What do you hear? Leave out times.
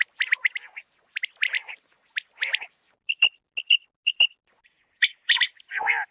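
Common quail calling in a quick, uneven run of short chirps, with a few lower, falling notes and, later, a phrase of three short even notes.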